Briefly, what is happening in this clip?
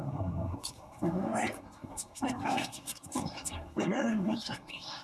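Small dachshund growling in play, in about four short bursts.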